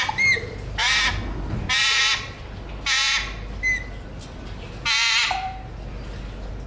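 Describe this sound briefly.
Alexandrine parakeets squawking.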